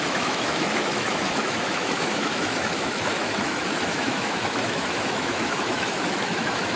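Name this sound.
river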